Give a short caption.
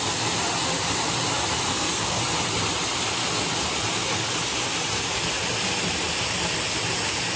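Waterfall.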